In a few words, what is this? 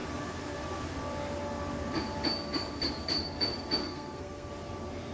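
machinery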